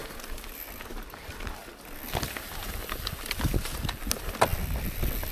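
Mountain bike descending a rough, grassy singletrack: tyres rolling over dirt and loose rocks under a steady low rumble, with irregular clicks and knocks from the bike rattling over the bumps, busier in the second half.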